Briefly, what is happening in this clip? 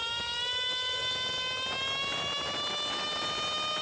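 Electric ducted-fan motor of an RC F-16 model jet whining under a thrust test.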